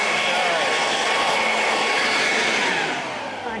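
Electric leaf blower running steadily, a rushing of air with a thin whine, blowing a streamer of toilet paper into the air. It winds down in the last second.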